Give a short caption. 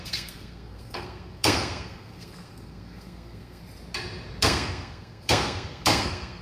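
Hand hammer striking a twisted railroad spike clamped in a steel bench vise: about ten sharp metal-on-metal blows in uneven groups, each with a short ring.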